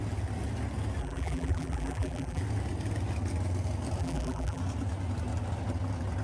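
A field of 305 winged sprint cars' small-block V8 engines running together at a steady, moderate throttle, a continuous low drone with no big revving swings.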